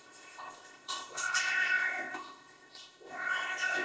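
Two long, drawn-out animal cries, each close to a second long, about two seconds apart. Short clicks and knocks sound between them.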